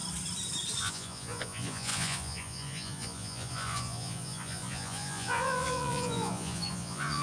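A single drawn-out animal call about five and a half seconds in, lasting about a second and dropping in pitch at the end, over a steady faint high hiss.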